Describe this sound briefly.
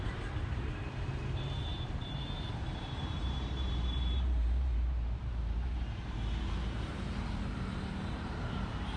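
Busy road traffic passing close by, with engines running and a steady rumble. Vehicle horns honk several times.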